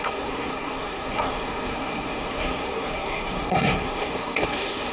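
Wooden spatula stirring pieces of fish head into thick masala paste in a metal pot, with a few light scrapes and knocks against the pot, the loudest about two-thirds of the way through.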